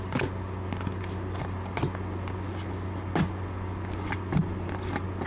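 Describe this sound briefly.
Trading cards being flipped through by hand: irregular soft clicks and slides of card against card.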